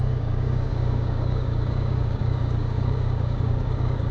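2015 Yamaha FZ-09's 847 cc inline-three engine idling steadily.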